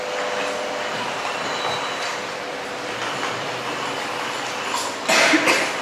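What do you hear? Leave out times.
Steady outdoor ambience from a projected film's soundtrack: an even noise with a faint steady hum.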